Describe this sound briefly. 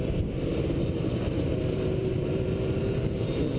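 Yamaha sport ATV engine running under the rider, its pitch rising and falling with the throttle as it is ridden over sand.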